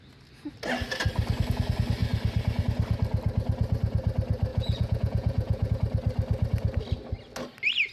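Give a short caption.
Royal Enfield Classic 350's single-cylinder engine idling with an even pulse.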